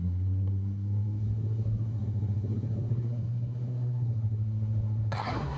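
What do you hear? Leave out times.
Electric motors and propellers of an RC aircraft, heard close up from on board.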